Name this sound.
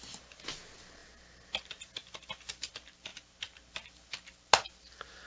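keyboard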